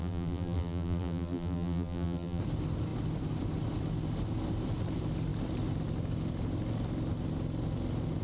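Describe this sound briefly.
Motorcycle engine running steadily at highway cruising speed, mixed with heavy wind rush over the microphone.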